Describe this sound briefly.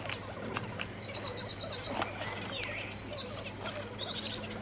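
Small birds chirping.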